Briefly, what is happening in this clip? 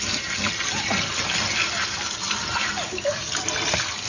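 Steady running water from a hand-held shower spray.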